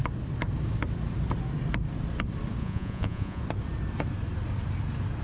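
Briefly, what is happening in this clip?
Steady low rumble of street traffic.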